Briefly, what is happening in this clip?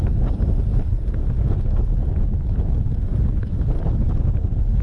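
Wind buffeting the microphone of a camera on a road bike ridden at speed: a loud, steady low rumble throughout.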